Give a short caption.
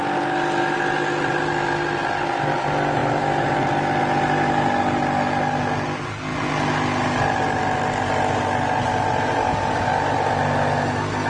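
Mafell P1cc corded jigsaw starting up and cutting a circle through a black-faced board on its pivoting circle guide. The motor and reciprocating blade run at a steady buzz, with a few brief dips as the cut works round.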